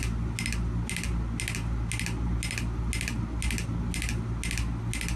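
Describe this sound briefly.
Balisong (butterfly knife), a Bladerunners Systems Alpha Beast kukri, being galloped: its handle clicks against the blade in a steady galloping rhythm.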